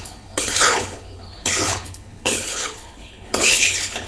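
A steel spoon scrapes and stirs chunks of amla (Indian gooseberry) pickle around a black kadhai to coat them in the fried spice mix. The strokes come in a rough rhythm, about one scrape a second.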